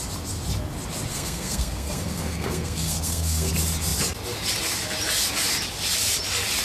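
Gloved hands rubbing linseed oil into a scorched wooden hatchet handle while the wood is still hot: faint, irregular rubbing strokes, stronger in the second half.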